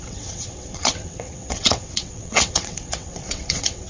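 Sleeved Pokémon trading cards being flipped through by hand: faint plastic slides and a few soft clicks as cards are moved across the stack.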